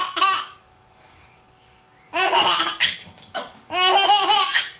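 A baby laughing in bouts: one at the start, then after a pause of a second and a half, a longer run of laughs broken by short breaths.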